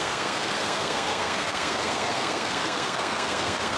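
Heavy rain pouring down on a tarp canopy overhead: a loud, steady, unbroken rush.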